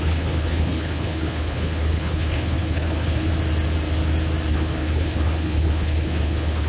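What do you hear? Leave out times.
Leyland truck's 411 diesel engine running steadily while the truck drives, heard from inside the cab as a low, even drone.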